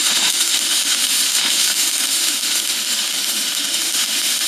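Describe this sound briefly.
Stick welding arc from a Migatronic Focus Stick 160 E PFC welder with 2 mm OK 48 (7018) electrodes, welding a steel tab.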